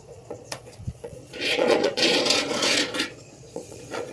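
A few light knocks, then the marking point of a homemade wooden beam compass scratching across a plywood sheet for about two seconds as it is swung around to scribe a circle.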